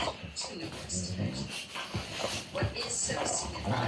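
Two German Shorthaired Pointers play-wrestling and vocalizing at each other in a string of short, low grumbles.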